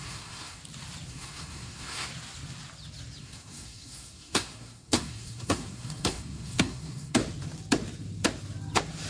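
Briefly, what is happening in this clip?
A long chopping knife cutting through a bundle of fresh green cattle fodder.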